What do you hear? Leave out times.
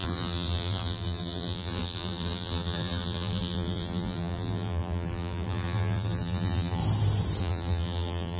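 Air hissing steadily out of a puncture in a car tire's tread: the tire is leaking through the hole.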